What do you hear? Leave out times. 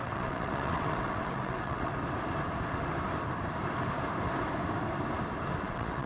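Steady, unbroken motor-vehicle noise, with no clear start, stop or change in pitch.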